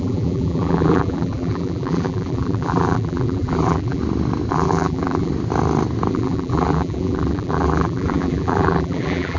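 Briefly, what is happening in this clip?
Black kitten purring steadily while being stroked.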